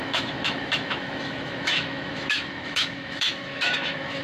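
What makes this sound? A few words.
hammer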